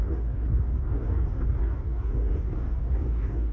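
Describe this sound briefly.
Loud, steady wind rumble on the microphone of a bike-mounted camera as a road bike descends at speed.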